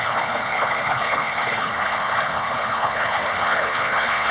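Ocean surf breaking and washing up the beach: a steady hiss with no separate strokes.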